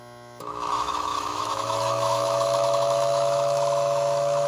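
Lionel whistle tender blowing. Its small motor-driven fan spins up with a rushing whir about half a second in. A steady two-note whistle tone comes in about a second later and holds, set off from the transformer's whistle control.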